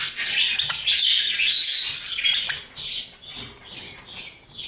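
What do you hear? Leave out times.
Silver Java sparrow chirping: a long run of short, high twittering notes.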